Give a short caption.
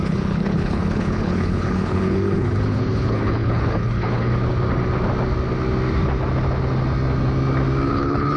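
Kawasaki Z125's small single-cylinder four-stroke engine running under way, its pitch rising and falling several times as the throttle opens and closes.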